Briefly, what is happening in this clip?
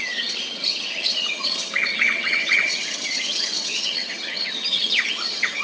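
Small birds chirping and calling in a busy chorus: many overlapping short chirps, rapid rattling trills and the odd clear whistled note.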